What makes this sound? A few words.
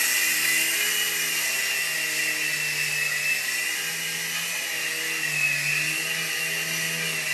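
RC helicopter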